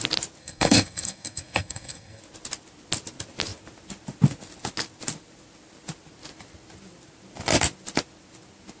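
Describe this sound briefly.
A kitten clawing and scrabbling at a cotton pillow: scattered light scratches and fabric rustles.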